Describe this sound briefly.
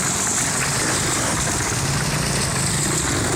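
Several dirt-bike engines running together on a rough track, a steady loud engine din with no single standout rev.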